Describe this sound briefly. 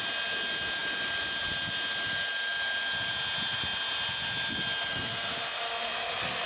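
Gaui Hurricane 550 electric RC helicopter hovering: the steady high whine of its brushless motor and gears over the whir of the main and tail rotors.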